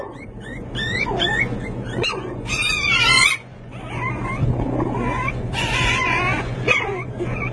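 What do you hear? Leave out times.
A litter of young puppies whimpering and yipping in short, high-pitched, wavering cries. The cries come in clusters with quieter gaps between them, over a steady low hum.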